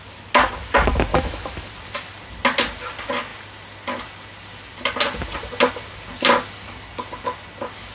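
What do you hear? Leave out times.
Hands handling small plastic robot parts and servo motors on a wooden table: irregular clicks and knocks as the parts are fitted together and set down, over a faint low hum.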